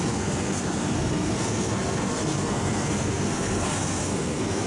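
Steady, dense mechanical din of industrial sewing machines, an overlock (serger) machine among them.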